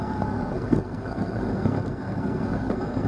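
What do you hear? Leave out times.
Motorcycle engine running at a steady, moderate speed while riding a gravel road, with a few brief knocks.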